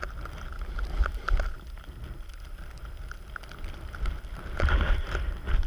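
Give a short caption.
Skis swishing and hissing through deep powder snow, with a steady low rumble and scattered small knocks.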